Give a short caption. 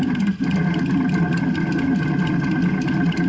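Cruiser motorcycle engine running steadily at low revs, heard close up from the handlebars.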